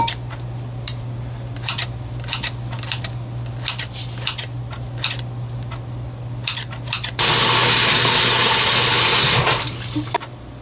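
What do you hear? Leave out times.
Fork and wooden spatula mashing avocado in a glass mixing bowl, knocking and scraping against the glass in sharp, uneven clicks over a low steady hum.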